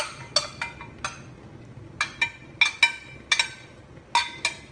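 Plastic bag of lard handled over a steel wok: about fifteen sharp crackles and clinks in irregular bunches as the bag is squeezed and shaken.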